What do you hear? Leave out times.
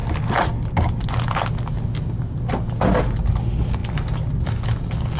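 Cardboard trading-card box being opened and handled.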